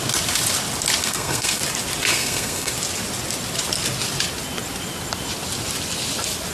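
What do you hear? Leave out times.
African elephant browsing in dry thornbush.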